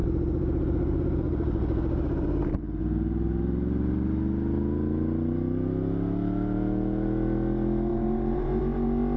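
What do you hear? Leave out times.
2018 Yamaha R1's crossplane inline-four, fitted with an Austin Racing exhaust, pulling hard.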